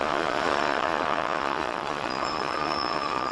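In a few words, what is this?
tram horn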